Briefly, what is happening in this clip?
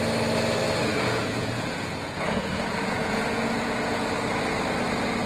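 Praga V3S trial truck's diesel engine working hard under load, its revs rising and falling as the truck crawls over rocks and up a steep bank.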